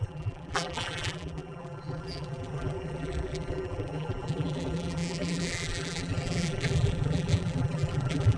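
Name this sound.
motorbike traffic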